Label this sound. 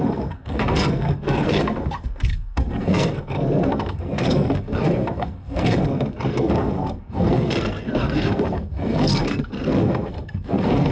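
membrane rubbing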